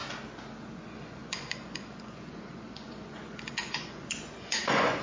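Scattered light clinks and clicks of a glass mason jar and straw being handled, over a faint steady hum, with one louder, brief noise about five seconds in.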